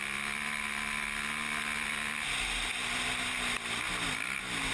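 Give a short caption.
Can-Am ATV engine running hard at speed on a dirt track. Its pitch drops and climbs back several times as the throttle is eased off and reopened.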